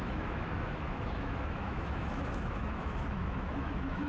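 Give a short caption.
Outdoor city ambience: a steady low rumble of distant traffic.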